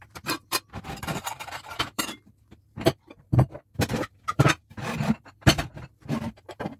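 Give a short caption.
Cleaning inside a kitchen cupboard: a cloth rubbing over the shelves, with irregular knocks and clatters of plates and bowls being moved and of the cupboard's wooden panels.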